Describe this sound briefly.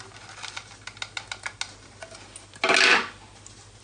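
Grated cheddar cheese being sprinkled and spread by hand over pasta in a ceramic casserole dish: soft pattering and light clicks.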